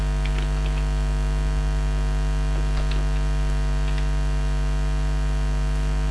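Steady electrical mains hum on the recording, with a few faint computer keyboard clicks as code is typed.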